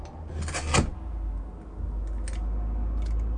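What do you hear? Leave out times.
Hand-handling noises from working a kydex knife sheath, its nylon belt loop and plastic spring clamps on a wooden workbench: irregular sharp clicks and knocks.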